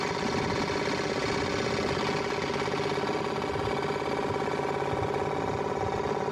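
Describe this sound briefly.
An engine running at a steady speed, a constant hum over a haze of noise.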